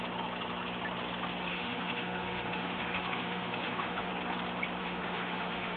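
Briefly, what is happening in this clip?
Aquarium pump humming steadily, with water trickling and bubbling in the tank.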